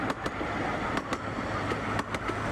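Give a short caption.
Bure Valley Railway steam locomotive No. 7 Spitfire and its coaches approaching and passing.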